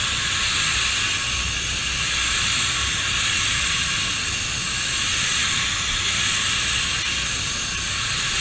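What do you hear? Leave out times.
Gravity-feed spray gun hissing steadily as it sprays primer onto a car body.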